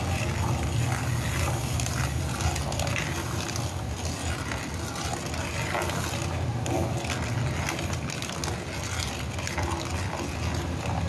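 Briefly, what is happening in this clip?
Metal spoon stirring a jelly mixture in a non-stick pan, scraping and tapping against the pan in scattered light clicks.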